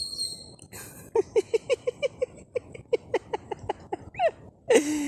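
Spider monkey calling: a quick run of short pitched calls, about five a second, starting about half a second in and ending in one longer call that rises and falls. A man's voice cuts in near the end.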